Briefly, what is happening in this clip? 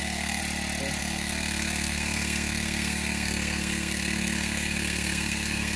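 Small engine of a portable power sprayer running steadily, driving the pump that pushes weedkiller through a long hose to a spray gun.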